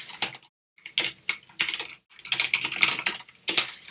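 Computer keyboard typing in four short bursts of keystrokes, with brief silent pauses between them.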